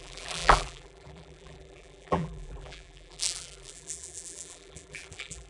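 A few soft knocks and taps of kitchen utensils and containers being handled on a worktop between quiet stretches. The loudest is a low thud a little over two seconds in.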